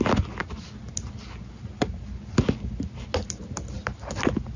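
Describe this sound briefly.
A glass jar and a ceramic plate being handled on a carpeted floor: scattered light clicks and taps.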